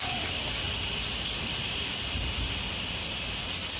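Lamb and vegetables sizzling steadily on a hot barbecue grill. A sharp click of metal tongs comes just after the start.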